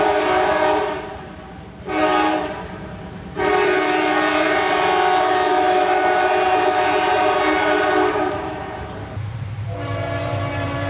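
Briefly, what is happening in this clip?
CSX diesel freight locomotive sounding its multi-chime air horn as it passes close by: several long blasts and two short ones, over the rumble of the engine and the wheels on the rails.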